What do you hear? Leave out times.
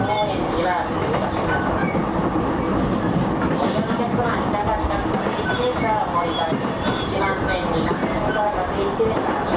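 Interior sound of the JR East E233-series motor car MOHA E233-9 running on rails, with a dense rolling rumble and wheel clicks.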